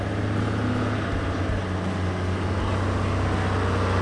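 Toyota Land Cruiser 80-series engine running steadily under load as the 4x4 crawls up a steep dirt slope, growing slightly louder as it comes closer.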